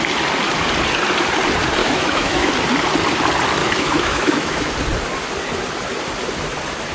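Stream water running over rocks: a steady rush.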